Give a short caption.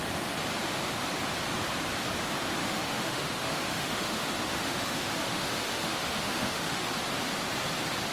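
Waterfalls on the River Swale.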